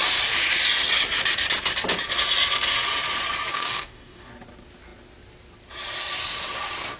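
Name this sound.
marker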